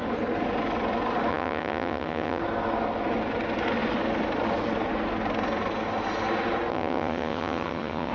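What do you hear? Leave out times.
Two Lynx-family naval helicopters flying a display, their turbines and rotors making a loud, steady drone. The pitch bends gently as they manoeuvre.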